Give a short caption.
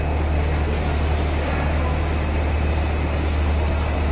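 ABC three-layer 1600 mm blown film extrusion line running, giving a steady, unchanging mechanical drone with a strong low hum.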